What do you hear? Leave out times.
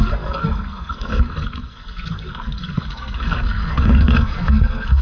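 Muffled underwater noise heard through a diving camera's housing: uneven low rumbling and thumps with scattered sharp clicks, over a faint steady high whine.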